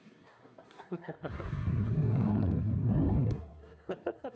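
Loud rumbling handling noise on the camera microphone for about two seconds as the camera is jostled, with a few short clicks before and after it.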